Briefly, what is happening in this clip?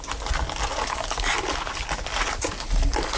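A cardboard hobby box of trading cards being opened and its foil-wrapped card packs pulled out and handled.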